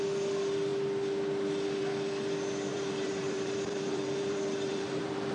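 ATC nesting CNC router and its dust-extraction system running, giving a steady whine over an even rush of noise.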